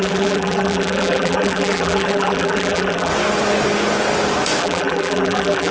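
Steady whir of the large fans that blow wind across the test basin, with a low steady hum under it. A single sharp click about four and a half seconds in.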